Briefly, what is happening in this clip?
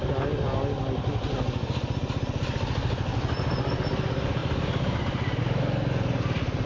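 Royal Enfield Meteor 350's single-cylinder engine running at low road speed, its exhaust beat an even, rapid pulsing.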